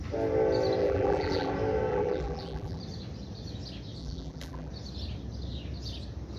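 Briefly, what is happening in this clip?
Distant train horn sounding in steady blasts.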